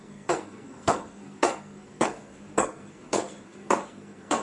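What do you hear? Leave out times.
A ball bouncing repeatedly on the face of a wooden cricket bat as it is kept in the air.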